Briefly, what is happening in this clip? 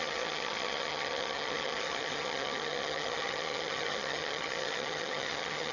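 CNC machine running while its laser diode engraves wood: a steady whir of motor and fan noise with several constant whining tones.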